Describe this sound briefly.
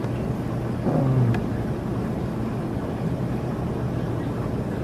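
Steady rush of reef-aquarium water circulation, water running through the tank's filtration with a low pump hum underneath.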